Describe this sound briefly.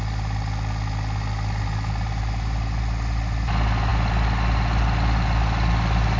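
Tractor engine running steadily under load while pulling a rear mower through tall weeds and clover.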